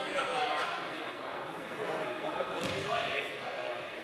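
Several people talking at once in a large echoing sports hall, their voices overlapping into indistinct chatter, with one brief louder sound about three seconds in.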